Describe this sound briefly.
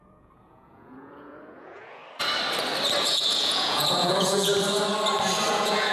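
Live indoor basketball game sound in a large gym: the ball bouncing on the court, sneaker squeaks, and shouting from players and the crowd.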